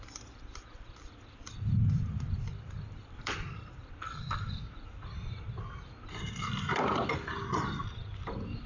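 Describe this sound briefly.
Irregular clicks, knocks and scrapes of UPVC plastic pipe and metal hand tools being handled on a wooden workbench.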